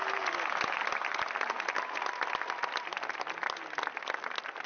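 Large stadium crowd applauding, a dense patter of many hands clapping, loudest at the start and easing off slightly toward the end.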